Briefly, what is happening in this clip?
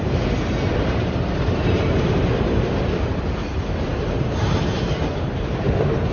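Freight train of enclosed autorack cars rolling past close by: steady rumble and rattle of steel wheels on rail.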